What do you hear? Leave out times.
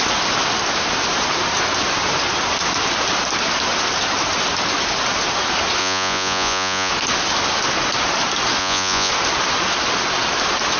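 Steady rain from an approaching thunderstorm: an even hiss with scattered sharp ticks of single drops.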